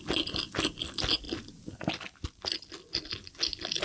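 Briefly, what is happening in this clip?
Close-miked chewing and crunching of crispy fried chicken coated in sticky spicy sauce.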